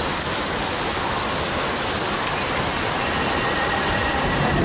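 Heavy rain pouring down onto a flooded street: a steady, even hiss. A louder low sound swells briefly near the end.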